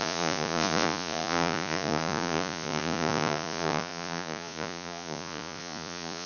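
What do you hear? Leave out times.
Paintball markers firing rapidly, many shots overlapping in a dense, continuous crackle.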